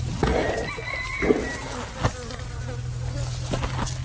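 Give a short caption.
Flies buzzing around a resting water buffalo.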